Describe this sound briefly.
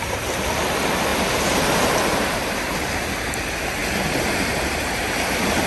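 Gentle surf of a calm Black Sea.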